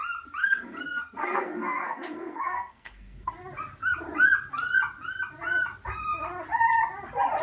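A litter of 24-day-old beagle puppies making short, high-pitched calls in quick succession, several at once, with a louder overlapping jumble of calls about one and a half seconds in.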